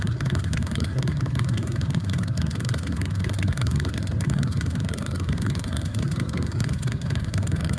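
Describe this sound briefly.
Carbureted 111-cubic-inch S&S V-twin of a 2006 American Ironhorse Texas Chopper running steadily through its custom exhaust.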